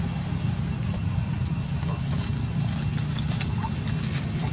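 Steady low rumble with scattered light crackles of dry leaf litter as young macaques move about on it, and a faint short squeak or two near the end.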